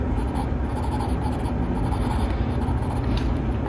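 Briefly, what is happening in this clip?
Drawing on sketchbook paper: quiet, irregular scratching strokes of a drawing tool across the page, over a low steady room hum.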